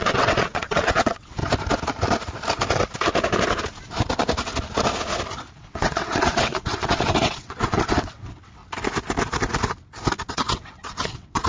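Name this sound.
snow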